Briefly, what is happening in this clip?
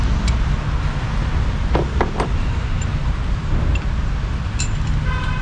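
A few light metallic clicks and clinks of hand tools, a ratchet and socket extension being picked up and handled, over a steady low background rumble.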